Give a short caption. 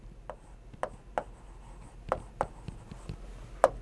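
Stylus writing on an interactive display: irregular sharp taps and light scratches as letters are written.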